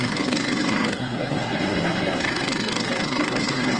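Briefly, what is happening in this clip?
Vertical milling machine's end mill cutting the ends of steel plates held in a vise: a steady, loud cutting noise over the machine's running.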